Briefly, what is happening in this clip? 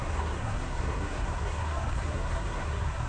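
Semi-truck heard from inside the cab while driving: the diesel engine's low, steady drone mixed with road and tyre noise, holding even throughout.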